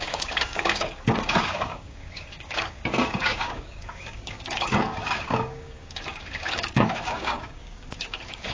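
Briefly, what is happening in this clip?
Thin rice-flour batter for chitoi pitha being scooped with a small cup and poured back into a steel bowl, splashing and trickling in irregular bursts as its runny consistency is shown.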